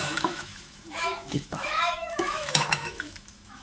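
Metal spoon stirring a wet chopped salad of tomato, parsley and bulgur in a bowl, knocking and clinking against the bowl several times.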